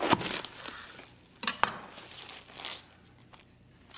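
A chef's knife cutting down through a head of savoy cabbage on a wooden cutting board: crunching and crackling of the crinkled leaves, loudest in the first second, then two sharp clicks a little over one and a half seconds in.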